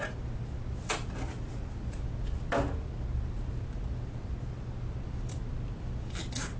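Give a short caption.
Scissors snipping at material in short, scattered cuts.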